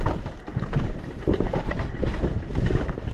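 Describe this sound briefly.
Off-road enduro ride over rough ground: irregular knocks and rattles over a continuous rumbling noise.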